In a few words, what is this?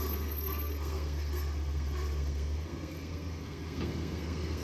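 train engine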